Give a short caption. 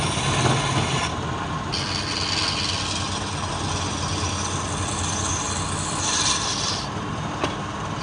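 Wood lathe motor running with a steady hum while a hand-held turning chisel cuts a spinning wooden spindle, giving a rasping, scraping cutting noise that swells and eases as the tool bites in, with a couple of short breaks.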